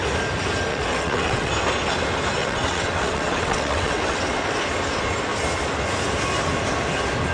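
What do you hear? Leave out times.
Freight train of flatcars loaded with continuous welded rail rolling steadily past: a constant wheel-on-rail rumble with a light clickety-clack.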